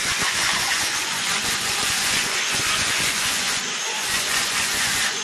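Sandpaper rubbing over the wooden body of a homemade hand plane, a steady scratchy hiss as the corners and faces are smoothed for finishing.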